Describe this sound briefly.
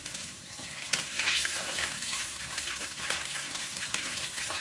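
Chicken leg quarters frying in hot oil in a pan: a steady crackling sizzle with many small pops and a few louder ones.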